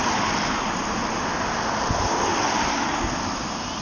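A steady rushing outdoor noise that swells over the first few seconds and eases toward the end, with a few low thumps of wind on the microphone.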